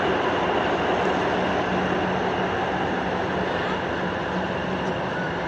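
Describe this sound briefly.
An Indian Railways passenger train's coaches roll past on the track with a continuous rumble and clatter of wheels on rail.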